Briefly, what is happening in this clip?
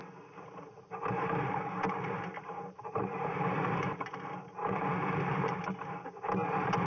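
Sewer inspection camera's push cable being hauled back through the pipe in repeated strokes.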